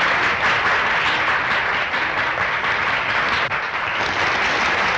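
A room full of people applauding: many hands clapping together in a dense, steady patter.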